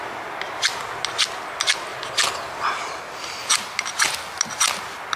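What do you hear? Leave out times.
A ferro rod (fire steel) struck again and again with the back of a knife blade.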